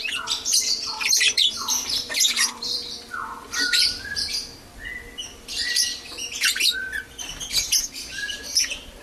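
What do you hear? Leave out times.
A flock of lovebirds chirping: many short, shrill calls in rapid bursts.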